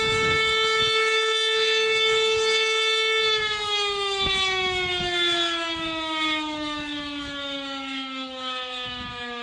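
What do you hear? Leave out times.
Fire station's electromechanical alarm siren calling out the volunteer fire brigade.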